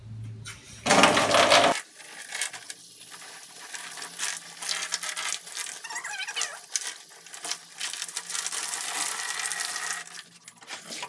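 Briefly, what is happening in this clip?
Water splashing and sloshing as an indigo-dyed silk scarf is rinsed and squeezed by hand in a plastic basin of water.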